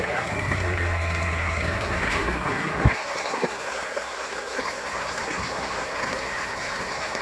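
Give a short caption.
Water pouring and trickling steadily into an aquaponics fish tank.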